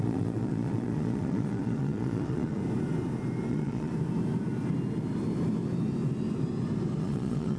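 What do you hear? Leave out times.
Cabin sound of an MD-87's rear-mounted Pratt & Whitney JT8D turbofans spooling up for takeoff.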